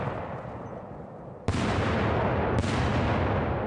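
Two 4-inch salute shells bursting in the air about a second apart, each a sharp, loud bang followed by a long rolling echo off the valley.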